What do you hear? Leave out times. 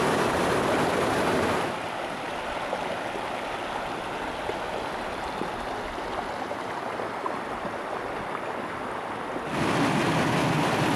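Mountain stream rushing over rocks as a steady hiss of water.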